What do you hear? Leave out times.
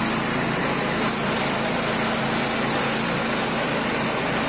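Small single-cylinder petrol engine driving a foam-shredding machine, running steadily.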